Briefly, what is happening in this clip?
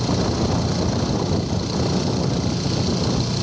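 Motorcycle engine of a tricycle running steadily while under way, heard from the sidecar.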